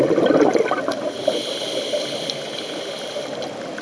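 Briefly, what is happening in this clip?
Scuba diver breathing through a regulator underwater. Long rushes of exhaled bubbles, three in all, alternate with shorter, quieter inhalations that carry a thin hiss from the regulator.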